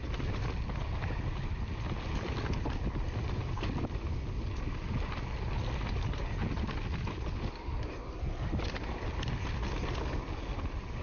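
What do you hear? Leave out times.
Wind rumbling on the microphone of a camera on a mountain bike descending a dirt trail, with the tyres and bike rattling and clicking over bumps.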